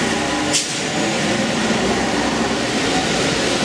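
Vintage London double-decker buses' diesel engines running as the buses pull along a wet street, a steady engine drone under road and tyre noise, broken by a short cut about half a second in.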